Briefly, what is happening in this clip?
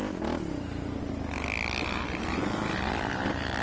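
Yamaha Raptor 700R sport quad's single-cylinder engine running under load as it is ridden over sand, revs rising and falling through the gears, with short knocks and rattles from the chassis over bumps.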